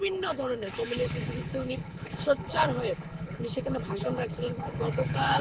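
A motor vehicle's engine starts running steadily about half a second in and keeps going, a low pulsing hum under a woman talking to the microphone.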